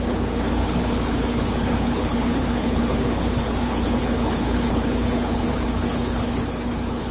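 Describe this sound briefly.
Frigidaire 15,100 BTU window-mounted air conditioner running on high.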